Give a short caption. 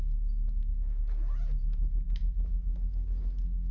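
A loud, steady low rumbling drone, the kind a film underscore uses for tension. Light rustles and small clinks of things being handled come through over it.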